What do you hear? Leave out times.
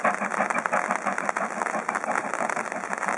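Steam locomotive working a train away from the station, its exhaust chuffing in a fast, continuous rhythm.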